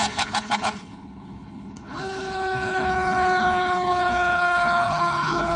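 Antique American LaFrance fire engine sounding warning devices: a quick run of about six short horn blasts, then its siren winding up about one and a half seconds in and holding a loud wail that slowly sinks in pitch.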